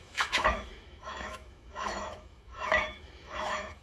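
Steel piston retaining nut being hand-threaded onto a hydraulic cylinder rod. Each twist gives a short metal-on-metal scrape with a faint ring, repeating about every 0.7 s, with one sharper clink about three seconds in.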